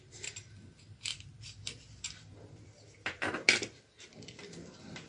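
Plastic clicks and small snaps from the electric blanket's handheld controller casing being pried open, with a louder cluster of snaps about three and a half seconds in as the halves come apart.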